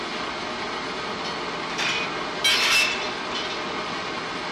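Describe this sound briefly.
Steady drone of pipe-coating plant machinery with a faint steady hum, broken by sharp metallic clangs that ring briefly.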